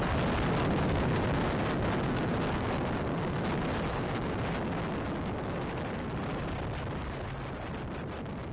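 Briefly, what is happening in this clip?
Motorcycle engine running at a steady cruising pace, with heavy wind rush on the onboard microphone.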